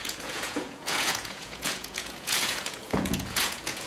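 Thin clear plastic bag crinkling and rustling in the hands as it is pulled off a sneaker and bunched up, in several irregular bursts, with a fuller rustle about three seconds in.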